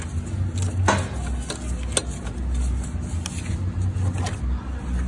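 Hands-on work around a riding mower's belt and pulleys: a low, uneven rumble with a few sharp clicks and knocks, roughly a second apart.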